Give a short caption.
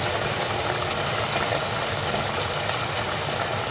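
Chicken and grated tomato frying in oil in a cooking pot: a steady sizzle.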